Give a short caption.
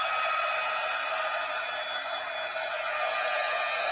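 Small handheld hair dryer running steadily, blowing air across wet watercolour paper to dry it: an even rush of air with a faint high motor whine.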